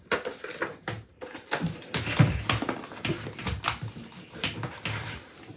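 Handling noises: irregular rustling and small clicks as tape and lash packs are handled and a paper label is stuck onto a metal mesh basket.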